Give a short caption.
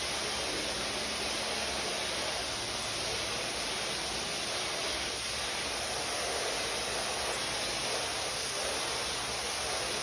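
Water jetting from a hose spray wand onto an area rug and the floor, flooding the rug during its wash.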